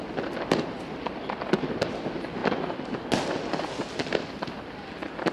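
New Year's Eve fireworks and firecrackers going off: irregular sharp bangs and cracks, several a second, over a steady crackle, with a louder hissing burst about three seconds in.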